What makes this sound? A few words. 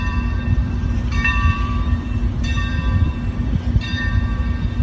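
locomotive bell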